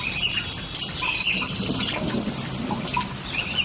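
Meditation soundscape: soft tinkling chimes with short, high, warbling chirps over a steady background.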